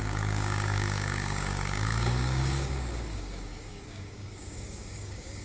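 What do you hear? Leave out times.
New Holland 3630 tractor's three-cylinder diesel engine working hard to haul a heavily loaded sugar cane trailer through mud.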